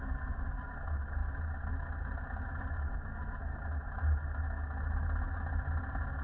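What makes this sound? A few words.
motorcycle engine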